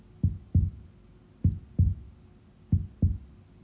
Sound effects > Human sounds and actions
Recorded by knocking on the wall with knuckles.